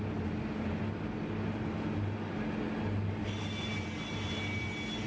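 Electric motor of a powered bead roller running steadily while sheet steel is fed through its rollers to roll a lip. It starts abruptly as a low, pulsing hum, and a high steady whine joins in about two-thirds of the way through.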